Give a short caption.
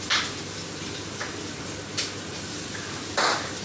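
Pork frying in a pan with a steady sizzle.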